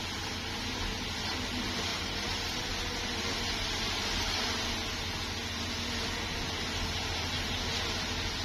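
Bulldozer's diesel engine running steadily under work, a continuous low engine drone with a broad mechanical noise over it. A single short knock near the end.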